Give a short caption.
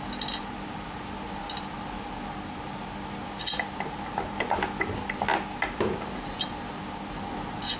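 Scattered small metallic clicks and clinks, a few sharp ticks at a time, as thin wire and small metal parts clamped in a bench vise are handled, over a faint steady hum.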